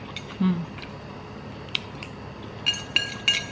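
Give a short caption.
Metal chopsticks clinking against a ceramic bowl while stirring and picking up noodles: a few scattered clinks.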